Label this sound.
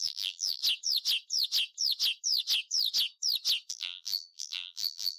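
warbler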